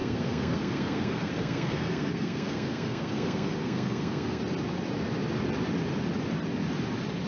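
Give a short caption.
Freight train of tank wagons rolling past at speed: a steady, loud rumble of wheels on rails.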